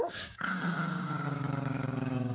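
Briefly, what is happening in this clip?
A Chihuahua growling in two long, steady, low growls.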